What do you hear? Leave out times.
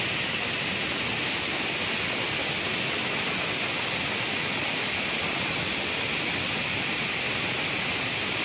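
Granite block cutting saw running and cutting stone, giving a loud, steady rushing noise with no clear beat.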